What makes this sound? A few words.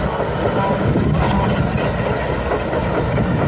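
truck engine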